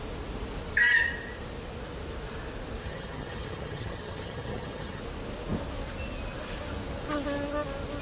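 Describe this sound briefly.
Steady, high-pitched insect chorus singing without a break.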